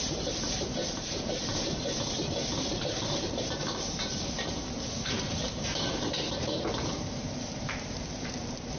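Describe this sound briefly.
Metal ladle scraping and knocking against an iron wok in quick repeated strokes while egg, onion, tomato and green chilli sizzle in hot oil.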